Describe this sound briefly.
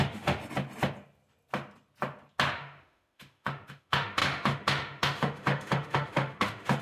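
Chef's knife chopping roasted tomatoes, green chillies and garlic on a wooden board.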